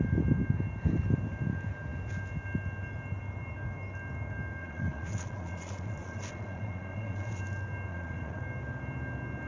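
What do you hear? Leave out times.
Diesel locomotives of an approaching freight train, still out of sight, running with a steady low engine drone.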